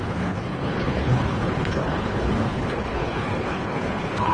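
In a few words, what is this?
traffic and wood fire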